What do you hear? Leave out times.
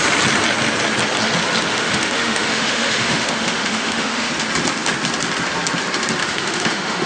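OO gauge model trains running on the layout track: a steady rattle of wheels clicking over the rail joints, with a faint hum from the locomotive motors.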